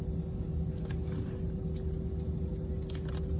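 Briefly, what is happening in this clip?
Cabin noise of an Airbus A320 rolling on the ground just after landing: a steady low rumble from the engines and wheels with a constant engine hum. A few light clicks or rattles come through.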